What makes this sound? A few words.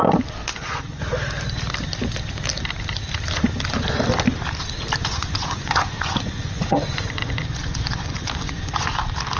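knife chopping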